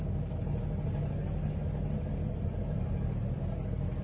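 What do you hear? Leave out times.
Marine diesel engines running with a steady low drone while a crew boat holds alongside a ship.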